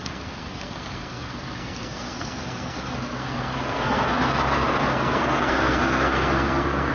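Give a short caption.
Street traffic at night.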